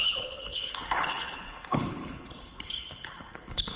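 Fast Spike Pong rally: a table tennis ball struck with paddles and bounced off a round Spikeball-style net gives quick sharp clicks, while sneakers squeak on the wooden gym floor. There is a heavier thump about two seconds in.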